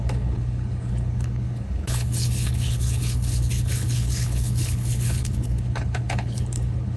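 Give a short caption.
Scraping, rubbing and light clinking as old paint is worked off metal lock hardware, in short scratchy passages with scattered sharp clicks, over a steady low hum that steps up and down in level a few times.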